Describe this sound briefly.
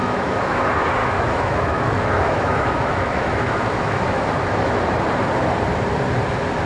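Airbus A220-300's Pratt & Whitney PW1500G geared turbofans running at low taxi thrust.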